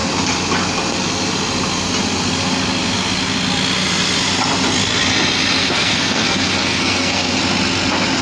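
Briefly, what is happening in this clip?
Heavy construction machine's diesel engine running at a steady pitch, with scattered sharp knocks and clanks.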